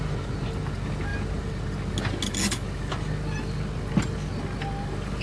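Cat 320C excavator's diesel engine running steadily as the machine works its boom and bucket. A few sharp clicks come about halfway through, and a single louder knock near the end.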